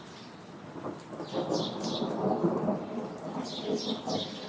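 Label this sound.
thunder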